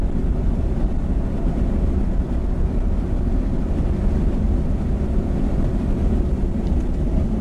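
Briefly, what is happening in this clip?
Hyundai Avante Cup race car heard from inside its cabin, accelerating hard.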